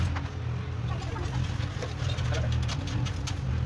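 Honda CG 125's air-cooled single-cylinder four-stroke engine, freshly rebuilt, idling steadily, settling from a short throttle blip at the start.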